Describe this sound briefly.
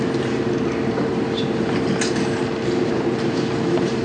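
A steady low rumble with a constant hum, with a few faint knocks and shuffles.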